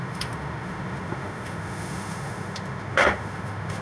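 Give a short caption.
Kitchen utensils and dishes knocking and clinking.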